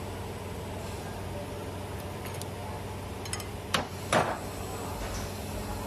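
CNC camless wire forming machine running with a steady hum while bending flat copper wire. About four seconds in come two sharp metallic knocks, the second louder and ringing briefly, as the formed piece comes free of the tooling.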